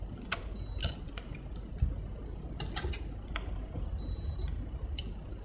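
Scattered small clicks and taps from hand-soldering a surface-mount Darlington array chip onto a circuit board, the iron tip touching the chip's pins. A faint high-pitched tone sounds briefly twice.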